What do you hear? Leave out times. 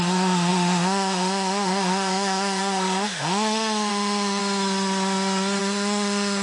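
Two-stroke chainsaw running under load as it cuts anjili (wild jack) wood.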